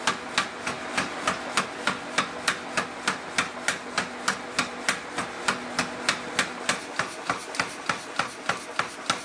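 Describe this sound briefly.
Belt-driven mechanical power hammer pounding a red-hot steel billet on its anvil.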